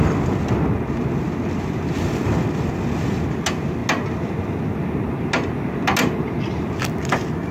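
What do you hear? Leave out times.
Steady low rush of wind and rain.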